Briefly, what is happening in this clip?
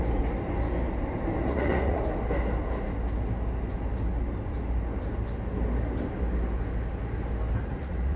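Keikyu 1000 series electric train under way, heard inside the car.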